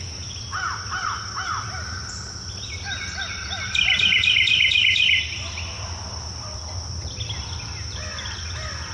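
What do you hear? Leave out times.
Morning birdsong.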